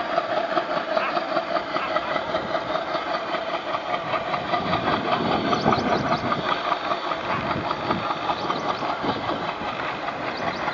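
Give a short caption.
WDM-3A Alco diesel-electric locomotive, with its 16-cylinder ALCO 251 engine, chugging steadily as it hauls a freight train, its exhaust beating in a fast, even rhythm.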